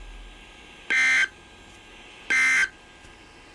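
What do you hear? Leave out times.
Emergency Alert System end-of-message data tones from a NOAA Weather Radio broadcast.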